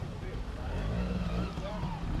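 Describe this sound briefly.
Trials motorcycle engines running and revving as riders climb a rocky stream section, the pitch rising and falling several times.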